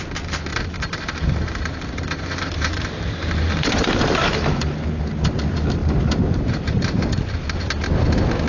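Chairlift in motion: a steady low rumble with dense crackling and clicking from the lift, and a louder burst of rattling about three and a half seconds in.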